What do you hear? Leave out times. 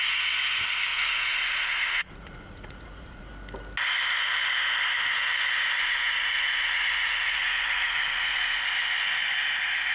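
OO-gauge model train running along its track with the camera riding on it: a steady, close mechanical rattle of wheels on rail and drive gearing.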